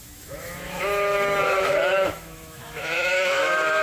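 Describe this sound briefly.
Sheep bleating.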